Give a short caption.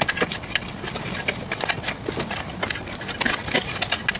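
Shovel blades scraping and chopping into dry, clumpy soil, with sharp irregular clicks of metal striking clods and stones.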